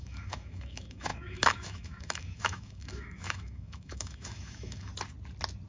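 Glossy slime being squeezed and stretched by hand, giving off irregular small clicking pops and squelches.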